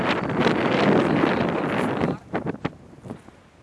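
Wind buffeting the microphone, loud for the first two seconds or so, then suddenly dropping away to a low rustle.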